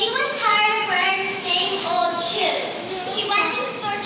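A young child speaking in a high voice, in two phrases with a short pause between them.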